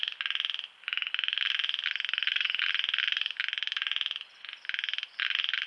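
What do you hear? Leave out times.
Frogs calling at night.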